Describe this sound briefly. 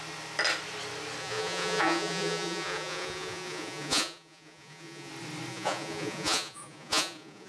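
Nail gun firing brads into pine boards.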